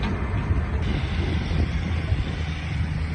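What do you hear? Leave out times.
Diesel engine of heavy earthmoving equipment running steadily.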